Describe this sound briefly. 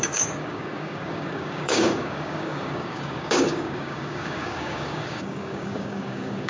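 A few light metal clicks and knocks as cleaned jack parts are handled.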